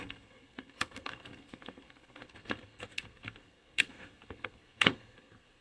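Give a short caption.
Hands seating a HyperX DDR4 memory module into a motherboard RAM slot: irregular small plastic clicks and taps.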